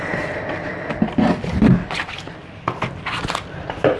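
Small cardboard boxes being set down and slid into rows on a table: a series of light knocks and scrapes, the loudest a thump nearly two seconds in.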